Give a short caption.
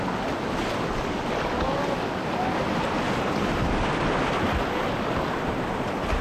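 Rushing whitewater of a creek rapid, heard close to the water from a kayak, with wind buffeting the microphone and scattered small splashes.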